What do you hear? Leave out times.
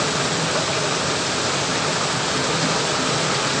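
Heavy rain pouring down onto a paved street and splashing on the wet road, a dense steady hiss.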